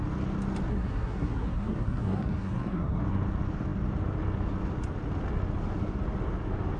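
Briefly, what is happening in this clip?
Steady wind and road noise from riding a Lectric XP e-bike, with a faint whine that slowly shifts in pitch.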